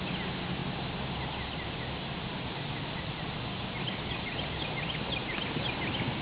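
Steady rustling noise with small birds chirping repeatedly, short high falling chirps that come thickest past the middle.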